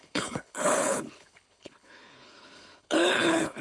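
A woman with a sore throat coughing: a few quick coughs at the start, a longer cough about a second in, and another longer, rougher cough near the end.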